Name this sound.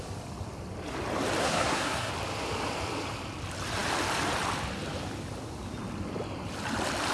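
ocean waves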